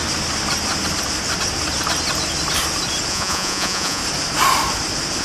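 Steady outdoor background noise: a low rumble under a faint hiss, with a brief higher sound about four seconds in.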